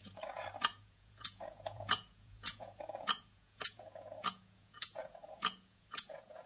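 Hand-pumped brass bib oiler squirting oil: six even strokes of the plunger, each a short hiss of oil spraying from the spout with a sharp metal click at each end of the stroke. The restored pump is delivering oil.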